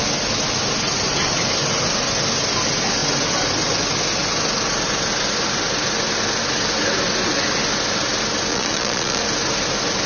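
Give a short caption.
Steady mechanical hum under an even hiss, like a machine running continuously, with no distinct events.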